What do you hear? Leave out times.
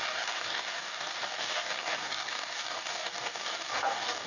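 Sabudana vadas freshly slid into hot oil, deep-frying with a steady dense sizzle and crackle of bubbling oil that eases slightly over time.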